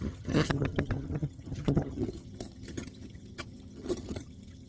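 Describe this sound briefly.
Digging in soil to plant a fern: two short bouts of scraping and scooping.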